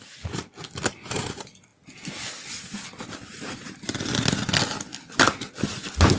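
A box cutter slicing and dragging through packing tape on a cardboard shipping box, with the tape rasping and tearing and small clicks of handling. Two sharp clicks near the end are the loudest sounds.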